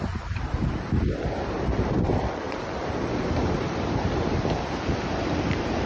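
Wind buffeting the microphone in uneven gusts over the steady rush of sea surf breaking against rocks.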